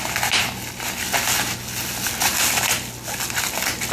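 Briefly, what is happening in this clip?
A dog tearing and chewing apart a yellow paper envelope.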